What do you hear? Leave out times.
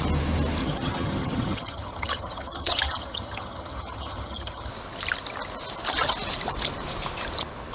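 Kayak paddling on calm water: scattered drips and small splashes from the paddle.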